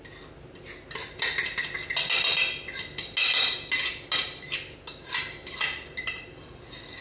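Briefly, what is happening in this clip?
A kitchen utensil scraping and clinking against a dish, scooping a mashed banana and egg-yolk mixture into a glass mixing bowl.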